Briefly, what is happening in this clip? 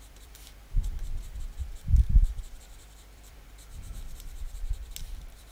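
Coloured pencil strokes on toned drawing paper.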